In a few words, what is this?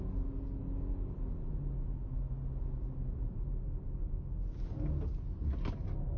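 pickup truck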